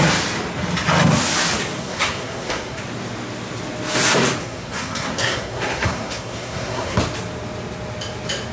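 A gas oven door being opened and freshly baked bread being taken out: several separate clunks and knocks of the door and metal baking tray.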